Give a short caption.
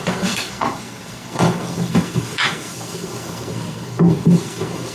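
Scattered knocks, bumps and scuffs.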